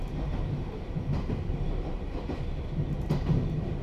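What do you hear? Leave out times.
Kamikochi Line electric train running, heard inside the passenger car: a steady low rumble of wheels on rail.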